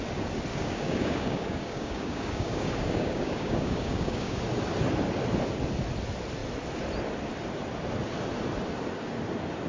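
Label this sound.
wind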